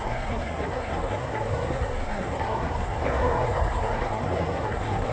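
Outdoor ambience: a steady background hiss and rumble, with a few faint, scattered bird calls.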